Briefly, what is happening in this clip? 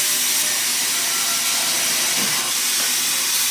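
Takamaz XV-3 CNC vertical lathe machining small brass wheels.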